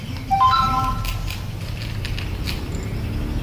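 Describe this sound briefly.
Kitten eating dry cat kibble from a plastic tray, with faint scattered crunching clicks.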